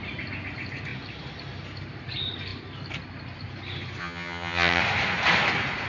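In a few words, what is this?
ambience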